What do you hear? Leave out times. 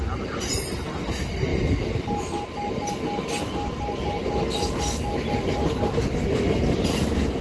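Freight train of bogie oil tank wagons rolling past at close range.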